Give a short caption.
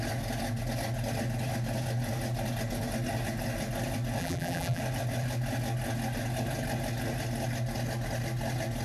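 Plymouth Road Runner's engine idling steadily, heard through its exhaust from behind the car.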